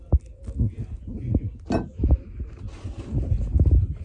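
Close-up biting and chewing of a slice of pizza: irregular soft clicks and low thumps of mouth noise, the loudest near the end.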